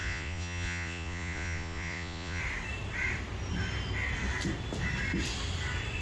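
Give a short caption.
Birds calling.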